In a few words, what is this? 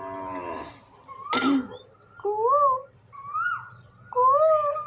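koel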